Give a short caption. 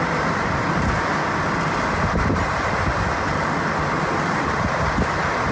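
Steady rumble of idling heavy tow trucks' diesel engines heard from a distance, with a few short low bumps.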